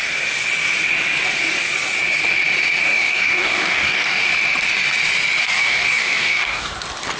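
A 3½-inch gauge live steam model locomotive, an NER Raven Pacific, lets off steam with a steady high-pitched, whistle-like tone over a hiss. It stops suddenly about six and a half seconds in, leaving a few light clicks.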